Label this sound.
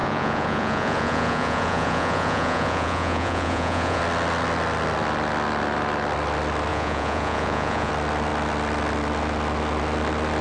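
drone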